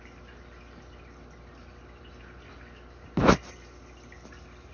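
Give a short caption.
Aquarium water trickling and dripping steadily over a low equipment hum.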